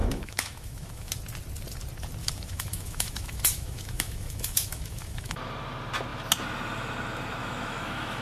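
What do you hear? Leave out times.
A loud whoosh.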